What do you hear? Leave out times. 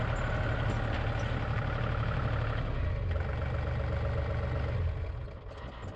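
A John Deere compact tractor's diesel engine runs as the tractor drives on chained tires.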